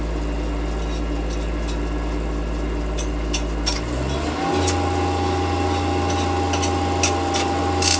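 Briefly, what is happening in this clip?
Engine-driven DC welding machine running at idle.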